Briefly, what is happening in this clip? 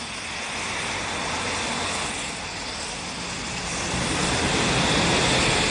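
Diesel railcar engine idling steadily at a station stop, a low even hum under a hiss of background noise.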